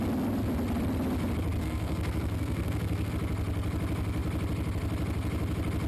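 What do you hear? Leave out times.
Irbis TTR 250R's single-cylinder four-stroke engine running loud and steady just after a cold start, throttle untouched.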